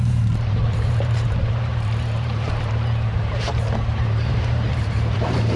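Boat's outboard motor running with a steady low hum, with wind and water noise around it.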